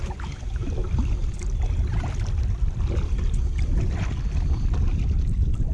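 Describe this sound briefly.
Kayak paddle strokes dipping into calm river water.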